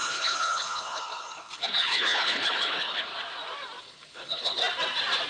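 A long falling tone dies away in the first two seconds, then laughter in short bursts, with a brief break about four seconds in.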